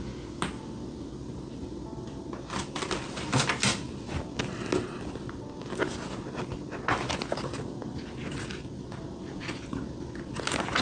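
Handling sounds at a desk: a few sharp knocks and taps as a notebook is picked up and set down, then its thin Tomoe River paper pages rustle as it is opened, busiest near the end.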